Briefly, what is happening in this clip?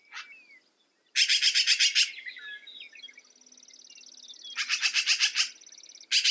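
Black-billed magpie chattering.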